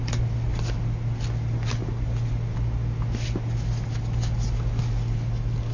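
Trading cards being flipped and slid through the hands one by one: a scatter of short, soft card snaps, about two a second and irregular, over a steady low hum.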